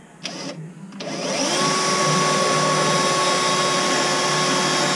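Power drill spinning up about a second in, its pitch rising, then running steadily at speed as it bores a pilot hole through the boat's hull.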